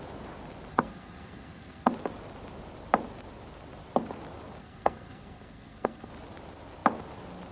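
Slow footsteps of hard-soled shoes on a paved sidewalk, about one step a second, some steps landing as a quick double strike.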